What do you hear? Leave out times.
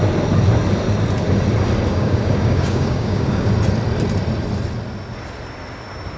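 Freight cars, mostly covered hoppers, rolling past close by: a steady rumble of steel wheels on rail.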